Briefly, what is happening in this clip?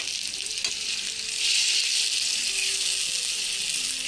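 Onions, tomatoes and corned beef sizzling steadily in hot oil in a wok, stirred with a wooden spatula that scrapes and knocks against the pan now and then.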